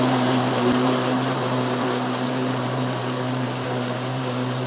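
PowerSmart 80V 26-inch dual-blade cordless electric lawn mower running and cutting grass: a steady electric motor hum with the whir of its spinning blades, fading slightly as it moves away.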